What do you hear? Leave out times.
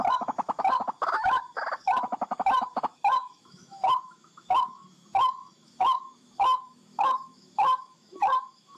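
White-breasted waterhen calling.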